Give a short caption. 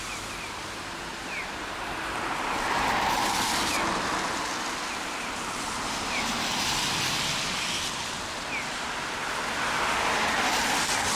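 Street traffic: cars passing one after another, each rising and fading.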